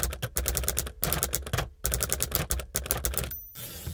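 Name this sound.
clicks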